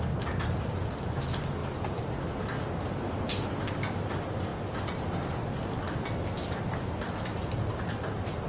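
Thunderstorm rain falling steadily, with many sharp drops ticking and pattering on nearby surfaces; one louder drop hits about three seconds in.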